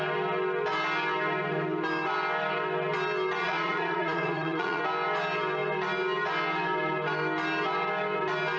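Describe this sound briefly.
A peal of church bells ringing continuously, one stroke overlapping the next with no break.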